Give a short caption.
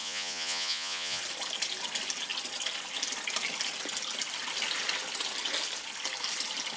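A thin stream of water pouring into a turtle pond, splashing and bubbling steadily with fine crackling fizz.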